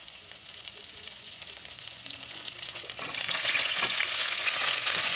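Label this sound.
frying food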